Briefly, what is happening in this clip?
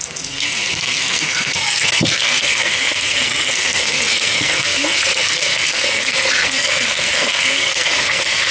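Water running from an outdoor brass tap and splashing over a raw plucked duck as it is rinsed and rubbed by hand.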